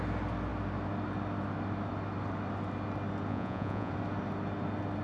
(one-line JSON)
{"title": "Frimmersdorf, Kraftwerk", "date": "2011-10-03 14:50:00", "description": "Frimmersdorf powerplant, sound of generators", "latitude": "51.06", "longitude": "6.58", "altitude": "71", "timezone": "Europe/Berlin"}